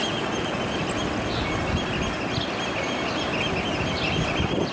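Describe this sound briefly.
Gulls calling over and over, many short high cries, over a steady low rumble of harbour background.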